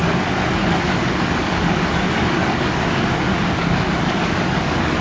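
Steady low rumble and hiss of kitchen background noise, even throughout.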